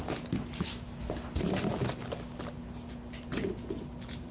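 Cardboard box of an artificial Christmas tree being handled on a carpeted floor: scattered rustles and light knocks, with a louder bump about one and a half seconds in, over a faint steady hum.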